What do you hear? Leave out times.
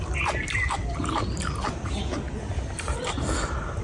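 A person chewing food close to the microphone with the mouth open: a steady run of quick, irregular wet smacks and clicks.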